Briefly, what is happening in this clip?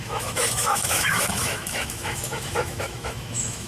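Dog panting.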